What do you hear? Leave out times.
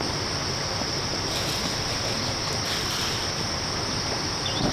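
Steady high-pitched drone of insects over outdoor ambience. It is broken now and then by short knocks and rustles from footsteps on stones and a plastic bag being handled.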